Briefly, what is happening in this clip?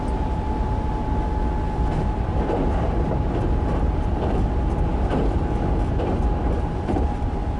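Hankyu 8000 series electric train with Toshiba GTO-VVVF inverter control, heard from inside the car running between stations. A steady low rumble of wheels on rail, scattered clicks over rail joints, and a steady high tone held throughout.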